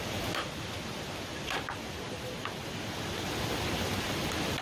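A hatchet chopping into a raw leg of lamb on a wooden cutting board: sharp chops a little after the start, a quick pair just before two seconds in, a lighter one in the middle, and another near the end, over a faint steady hiss.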